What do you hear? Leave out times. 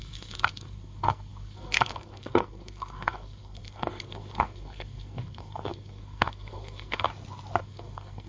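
Wet, crunching bites into a moistened lump of Bashkir chalk, close to the microphone: many sharp, irregular crunches with chewing between them, over a steady low hum.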